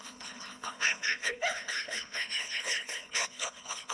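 A person laughing softly under their breath: quick breathy snickers with a few short voiced giggles about one and a half seconds in.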